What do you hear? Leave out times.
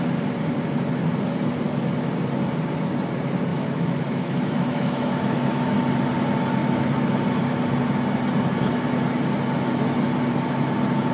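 Fire engine's motor running steadily, a continuous unbroken drone with a steady hum.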